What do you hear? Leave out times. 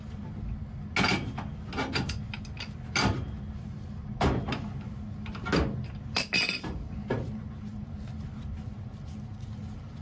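Pipe wrenches and steel tools clanking and scraping on black iron gas piping as it is unthreaded from a boiler's failed gas valve: irregular sharp metal knocks with a few louder clanks, over a low steady hum.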